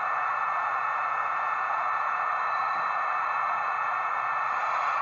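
Sound decoder in an H0 model ÖBB 1116 Taurus playing the locomotive's steady standstill running sound through the model's small loudspeaker: an even hiss with faint steady whistling tones, growing a little louder near the end.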